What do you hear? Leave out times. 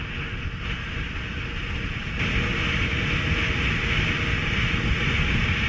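Wind buffeting the microphone and the hiss of skis sliding over packed snow during a downhill run.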